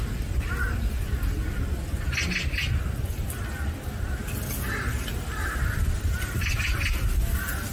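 Bird calls: short calls in quick runs of three, about two and a half seconds in and again about seven seconds in, with a few fainter calls between, over a steady low rumble.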